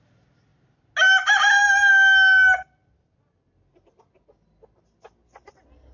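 A rooster crows once, loudly, starting a little under a second in and lasting about a second and a half. A few faint clucks and small scratching sounds follow.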